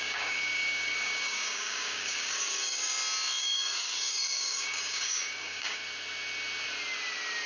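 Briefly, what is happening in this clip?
Table saw running and ripping a squared timber lengthwise into strips in several passes, each cut a louder stretch of high hissing noise over the saw's steady whine.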